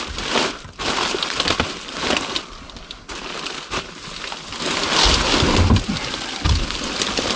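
Rustling and crinkling of a person crawling and squeezing through a cramped attic, body and clothing brushing against insulation and ducting, with a few low bumps, the loudest about five and a half seconds in.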